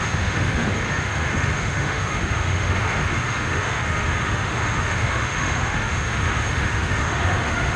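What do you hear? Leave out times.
East Broad Top #16, a narrow-gauge 2-8-2 steam locomotive, working through a rail yard: a steady rush of steam and running noise.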